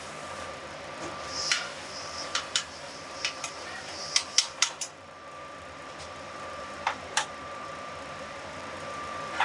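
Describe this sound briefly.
Metal utensil clinking and scraping against a sauté pan as creamed spinach is stirred on the stove: irregular bunches of sharp clicks, over a steady fan hum and a faint steady high tone.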